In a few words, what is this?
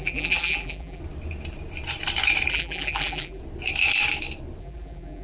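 spice jar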